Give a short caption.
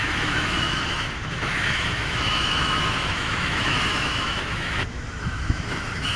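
Harbour lock gates opening.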